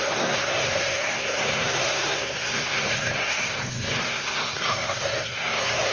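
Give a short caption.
Pressure washer spraying water from the wand at light pressure, rinsing gutter brightener off a gutter, with the machine's steady hum underneath. The spray cuts out briefly a few times.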